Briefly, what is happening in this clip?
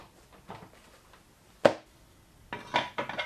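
Hand tools clinking and clattering against the metal parts of a moped's rear end in irregular bursts.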